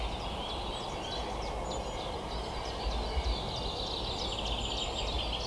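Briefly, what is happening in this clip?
Wild songbirds singing in repeated short phrases over a low steady rumble.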